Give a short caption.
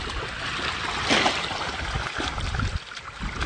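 Shallow seawater splashing and small waves washing over a rocky shore as a dog wades through it.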